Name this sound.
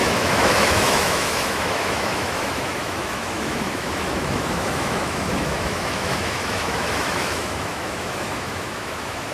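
ocean waves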